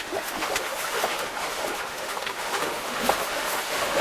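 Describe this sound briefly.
Small waves lapping and trickling against a stony loch shore, with scattered sharp clicks and taps.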